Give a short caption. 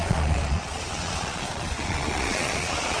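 Small sea waves washing onto a rocky shore.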